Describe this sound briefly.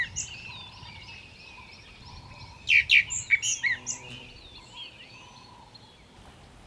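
Groundscraper thrush singing.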